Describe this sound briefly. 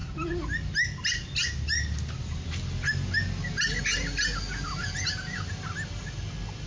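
A litter of young puppies yipping and squeaking: many short, high-pitched calls in quick runs.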